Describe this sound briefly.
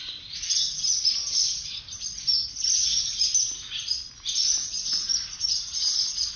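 Many small birds chirping and twittering at once, a dense high-pitched chatter that keeps up without a break.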